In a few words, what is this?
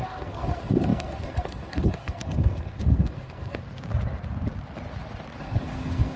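footsteps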